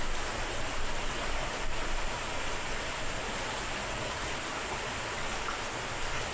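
A small rocky creek's flowing water makes a steady rushing wash of noise.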